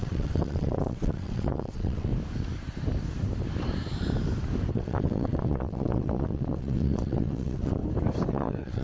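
Wind buffeting the camera's microphone: a loud, uneven rumble that rises and falls in gusts, with rustling footsteps through long grass and loose stone.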